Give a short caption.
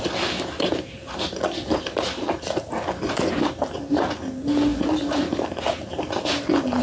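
A person biting and chewing a piece of chicken from a curry, eaten by hand: wet mouth sounds with many irregular sharp clicks.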